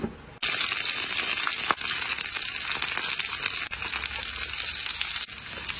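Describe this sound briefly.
Dumplings pan-frying in a nonstick pan, sizzling with a steady hiss.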